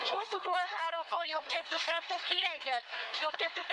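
A rally co-driver's voice reading pace notes in Hungarian, rapid and unbroken, with short bursts of noise at the start and about three seconds in.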